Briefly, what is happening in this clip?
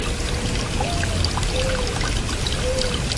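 Shallow rocky creek trickling and babbling steadily over stones and pebbles, with small splashing ticks throughout.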